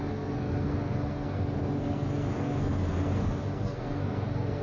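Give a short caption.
Powder-coating booth machinery running steadily: a loud, constant hum over a rushing noise.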